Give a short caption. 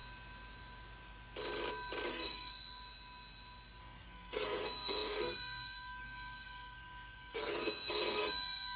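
A telephone ringing in the British double-ring pattern.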